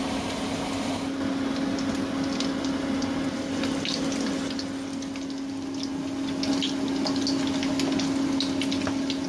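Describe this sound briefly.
Hot oil sizzling and crackling with many small sharp pops as tempe menjes fritters and small whole birds deep-fry in a wok, over a steady low hum.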